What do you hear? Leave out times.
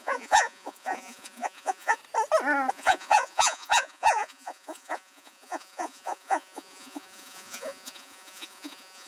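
Puppies whining and yelping in many short, high cries while they play-bite each other.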